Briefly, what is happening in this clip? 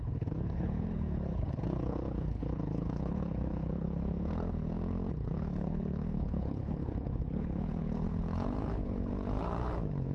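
Enduro dirt bike engine running and revving up and down as the bike rides a rough, rocky trail, with clattering and a few knocks from the bike over the ground.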